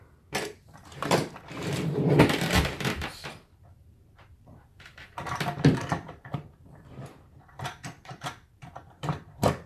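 Handling noise on a tabletop: a coiled phone cord set down with a rustle, then a plastic rotary telephone, a FeTAp 611, knocked and slid about, with scattered clicks and taps.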